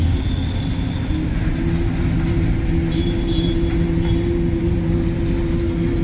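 Many people humming together in Bhramari pranayama (bee breath): a steady, low buzzing drone held on one pitch, growing a little stronger about one and a half seconds in.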